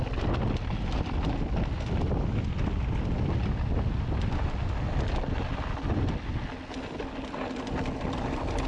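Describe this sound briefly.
Rushing wind buffeting a GoPro's microphone during a fast downhill mountain-bike descent.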